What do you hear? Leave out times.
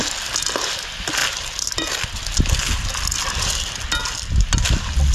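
Food frying in hot oil in a pan.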